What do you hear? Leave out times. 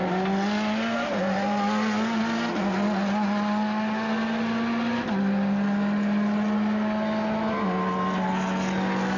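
Race car engine driven hard around a circuit, its pitch climbing through each gear and dropping at the shifts, several times over.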